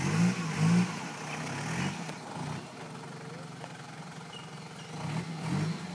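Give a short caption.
Toyota Hilux engine revving up and falling back again and again as the 4WD works up a rutted, muddy hill.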